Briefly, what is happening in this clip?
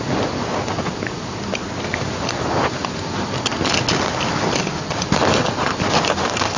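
Handling noise from a small toy tank turned and moved by hand close to the microphone: irregular clicks, taps and light scrapes.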